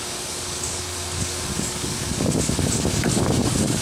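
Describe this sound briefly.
Thrown double-bit axe striking a wooden log target.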